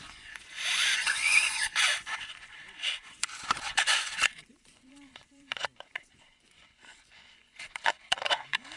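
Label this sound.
paraglider landing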